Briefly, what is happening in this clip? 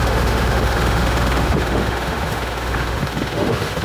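Mitsubishi 4D32 four-cylinder diesel engine idling with a steady clatter.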